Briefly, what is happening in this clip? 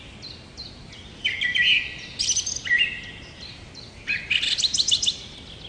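Wild songbirds singing.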